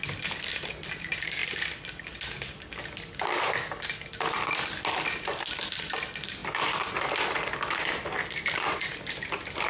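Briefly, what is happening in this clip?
Wooden lace bobbins clicking and clacking against one another in quick, irregular runs as the pairs are worked across a bobbin-lace pillow.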